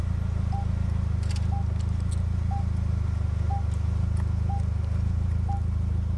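Car engine idling with a steady low rumble, with a faint warning beep about once a second. A brief clatter comes near the end, then the rumble cuts off.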